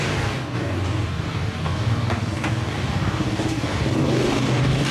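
Motorbike engine running on the street, growing louder near the end, under background chatter, with a few sharp clicks.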